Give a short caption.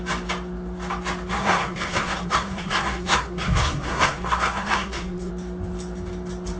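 A chopstick jabbed again and again into gritty lava-rock and pumice bonsai soil.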